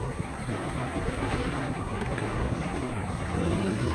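Roller coaster train running along its steel track: a steady rumble of the wheels with wind rushing over the microphone, growing a little louder about four seconds in.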